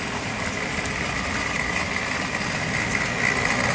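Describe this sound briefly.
Model railway diesel locomotive running towards and past close by.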